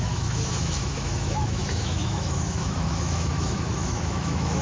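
A steady, low engine-like hum with faint outdoor ambience.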